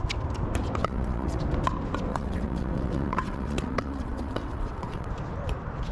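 Pickleball paddles hitting the plastic ball back and forth in a rally: about six loud, sharp pops with a short ring, roughly one every half second to second, and the rally stops after about four seconds. Fainter pops come from games on neighbouring courts.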